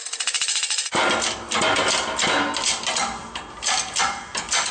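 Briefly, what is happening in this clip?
Hand-pumped bottle-jack hydraulic shop press working, with a run of sharp metallic clicks and clanks as it presses a new tapered roller side bearing onto a differential carrier.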